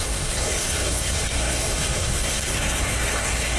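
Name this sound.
skimmer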